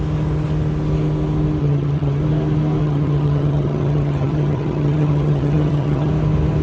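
A steady machine hum: a low drone with a few fainter, higher steady tones above it, over an even background hiss.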